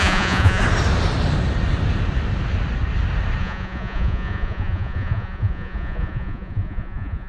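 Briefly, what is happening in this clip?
Jet airliner engine noise.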